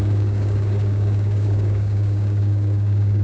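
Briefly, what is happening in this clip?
Bombardier Dash 8 Q400's Pratt & Whitney PW150A turboprops and six-blade propellers at takeoff power, heard inside the cabin.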